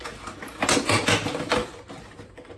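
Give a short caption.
Irregular knocks, clicks and clatters of kitchen items being handled as milk and eggs are fetched.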